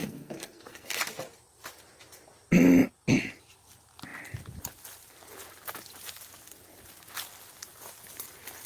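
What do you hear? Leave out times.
Irregular knocks, creaks and scuffs of someone climbing down through a derelict wooden building and stepping over loose boards and debris.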